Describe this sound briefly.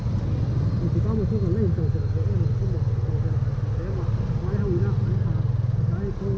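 Motorcycle engine running at low speed in slow stop-and-go traffic, heard from the rider's own bike, with muffled voices over it.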